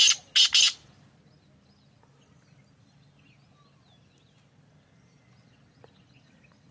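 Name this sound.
black francolin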